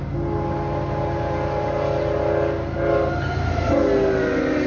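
Diesel locomotive's multi-chime air horn blowing in long blasts with short breaks, over the low rumble of the locomotive. About four seconds in, the horn's pitch dips slightly as it goes by.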